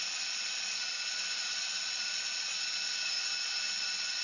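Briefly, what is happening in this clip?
Electric drill running steadily with an even whine as it bores a small pilot hole into the metal bearing retaining collar on a Ferguson TE20 rear axle shaft.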